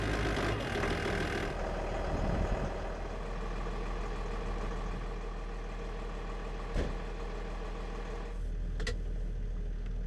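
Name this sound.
tractor engine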